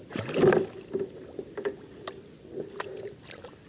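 Water splashing beside a kayak about half a second in as a catfish held in a fish grip is worked at the surface, followed by scattered clicks and knocks of gear on the kayak.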